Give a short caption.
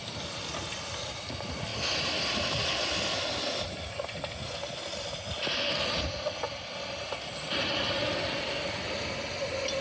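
Romney, Hythe & Dymchurch Railway's 15-inch-gauge steam locomotive Green Goddess moving along the platform.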